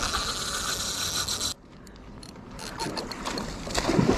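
Spinning reel being cranked steadily while fighting a hooked red (sockeye) salmon; the reeling stops abruptly under two seconds in. Near the end, water splashes as the salmon thrashes at the surface.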